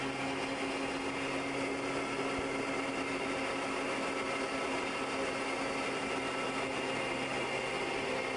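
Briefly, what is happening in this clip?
Short Tucano's turboprop engine and propeller running at steady power, heard from inside the aircraft as a constant low hum with a high whine over it.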